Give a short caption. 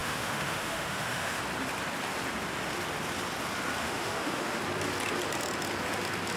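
Small fountain's water jets splashing steadily.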